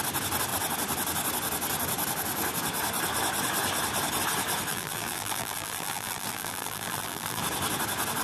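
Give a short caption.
Lyra Rembrandt Splendor colourless blender pencil rubbing over a layer of pink coloured pencil on paper, working the pigment to blend it. A faint, steady scratching of pencil on paper, with three short pauses.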